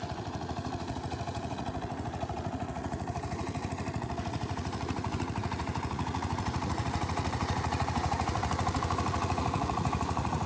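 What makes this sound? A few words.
power tiller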